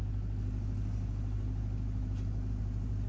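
Paddle boat's engine running under way with a steady, unchanging low drone.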